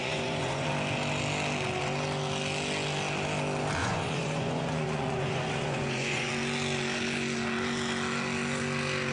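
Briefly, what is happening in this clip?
Mud-bogging pickup truck engines held at high revs as the trucks plough through a mud pit.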